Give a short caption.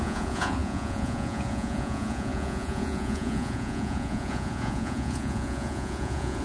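Caterpillar 312B excavator's four-cylinder diesel engine running steadily under hydraulic work as it digs soil and dumps it into a dump truck. A few sharp knocks stand out.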